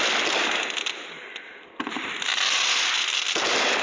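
Consumer firework cake shots bursting in the air. The crackle of one burst is fading when a second breaks with a sharp bang about two seconds in, followed by a second and a half of dense crackling.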